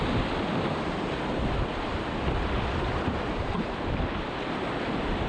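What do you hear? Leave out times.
Rushing whitewater and splashing around a racing kayak running down a river, a steady loud wash throughout, with wind buffeting the camera microphone.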